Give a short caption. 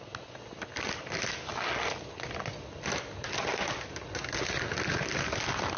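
Foil seasoning sachets from instant ramen crinkling as they are handled, torn and shaken out over the pot, in several spells with quieter gaps between.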